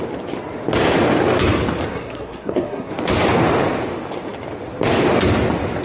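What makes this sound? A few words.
fireworks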